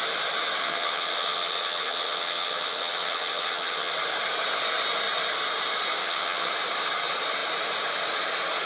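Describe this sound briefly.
Handheld hair dryer running steadily: a rush of blown air with a thin, steady high whine from its fan motor.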